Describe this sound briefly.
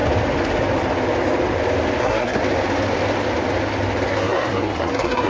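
MotoGP racing motorcycles running on the circuit out of sight, their engine notes climbing and falling in pitch through the gears as they accelerate and brake, several bikes overlapping over a steady drone.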